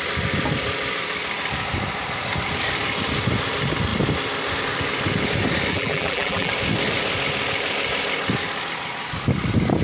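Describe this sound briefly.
Toyota Highlander V6 engine idling steadily under the hood, heard up close in the engine bay while a mechanic listens for the customer's reported noise.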